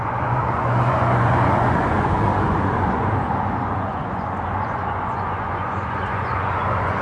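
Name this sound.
ambient noise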